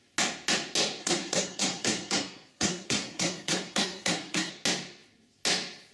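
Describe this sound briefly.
Nylon mallet tapping a uPVC glazing bead into its groove around a door panel.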